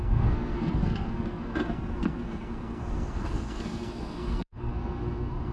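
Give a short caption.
Wood chips clicking and knocking as they are handled and loaded into a Masterbuilt electric smoker's wood-chip loader: a scatter of short sharp clicks over a steady low outdoor rumble and hum.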